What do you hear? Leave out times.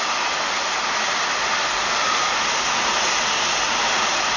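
Long container freight train passing close by on the main line.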